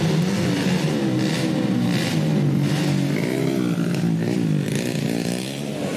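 Several dirt bike engines revving at once on a start line, their pitches rising and falling against each other. A short, high, steady tone sounds near the end.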